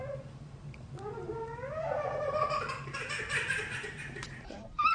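A small child laughing: a long giggle that builds from about a second in and fades away before the end.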